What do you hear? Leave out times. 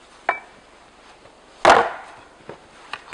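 Homemade Russian-pattern axe (C45 steel head, ash handle) chopping fallen branches into firewood lengths: about six sharp strikes of the blade biting into wood, irregularly spaced, with smaller knocks between them.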